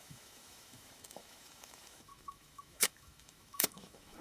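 A wooden match struck twice on the side of a matchbox, two sharp scratches a little under a second apart near the end, the second one catching into a short flare.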